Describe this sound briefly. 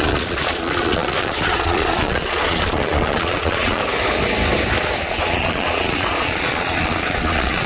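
Medical helicopter descending to land and settling onto the pavement. Its rotor blades and turbine engine run steadily and loudly throughout.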